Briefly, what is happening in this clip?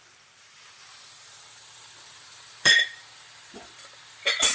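Chicken frying in a pan, a steady faint sizzle, while a utensil works the pan.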